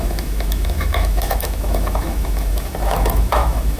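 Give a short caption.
Scattered light clicks and taps of fingers handling a plastic RC radio transmitter case while a micro SD card is fitted into its card slot.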